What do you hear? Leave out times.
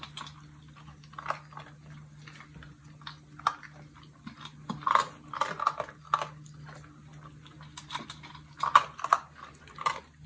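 German shepherd puppies eating dry kibble from a stainless steel bowl, with irregular crunching and clicking bursts over a steady low hum.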